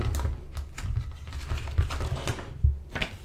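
Paper and card inserts being handled and lifted out of an open Blu-ray steelbook case: light rustling with a run of small clicks and taps, and one sharper click about three seconds in.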